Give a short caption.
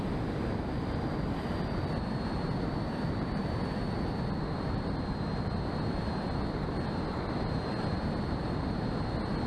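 Onboard sound from an electric RC foam plane in flight: steady wind noise rushing over the camera.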